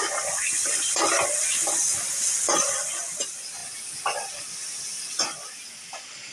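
Food sizzling in a frying pan while a spatula scrapes and knocks against the pan about five times as it is stirred. The sizzle drops away near the end.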